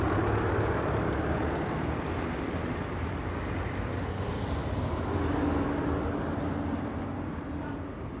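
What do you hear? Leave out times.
Street traffic passing outdoors.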